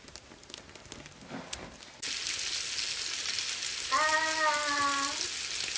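Small cornmeal-coated bluefish and horse mackerel sizzling as they fry in oil in a pan over a wood fire. The sizzle comes in suddenly about two seconds in and cuts off near the end, with a short pitched tone over it about four seconds in.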